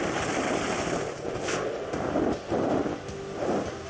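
Ski-jumping skis running fast in the iced tracks of a ski jump's inrun, a steady crackling rush with wind on a helmet camera's microphone. The sound breaks briefly about two and a half seconds in, and grows quieter near the end as the jumper is airborne.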